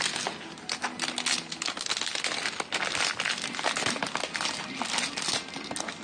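Clear plastic bag crinkling as it is handled and worked off a cardboard ration box, a dense run of irregular crackles.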